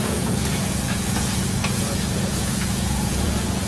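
Diced wagyu beef, rice and chopped garlic and chilli sizzling on a flat-top griddle while two metal spatulas stir and scrape them, with a few light spatula clicks on the plate. A steady low rumble runs underneath.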